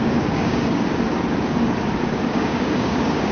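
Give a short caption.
AREX commuter train standing at an underground platform, with the steady hum of the train's equipment and the station ventilation.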